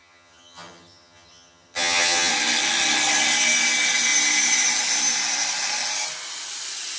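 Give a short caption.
Angle grinder with a thin cut-off disc cutting through a steel bar on a concrete floor.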